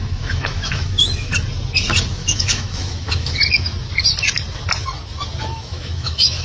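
Baby macaque giving rapid, short, high-pitched squeaks and chirps, mixed with faint clicks, in scattered runs that crowd together through the middle.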